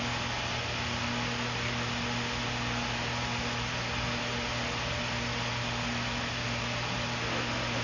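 Steady hum and hiss of a running fan, with one short click near the end.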